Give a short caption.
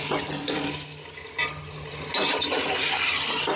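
A metal spoon stirring cubed potatoes into thick tomato masala in a metal pot, scraping and clinking against the pot.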